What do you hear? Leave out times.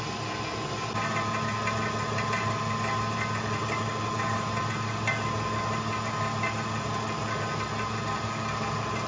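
Large industrial dough mixer running steadily, its motor and drive giving a low hum while the arm churns flour and water in the rotating steel bowl.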